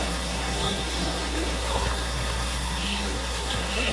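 Steady low electrical mains hum through the sound system, with a faint voice from someone off-microphone barely showing beneath it.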